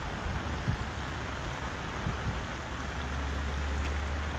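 Heavy rain pouring onto a flooded street, a steady hiss of drops on wet pavement and standing water. A low rumble runs underneath and grows stronger about three seconds in.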